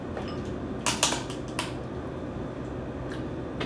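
King crab leg shell being cracked and snapped open by hand: a quick run of sharp cracks about a second in, then a lighter click near the end.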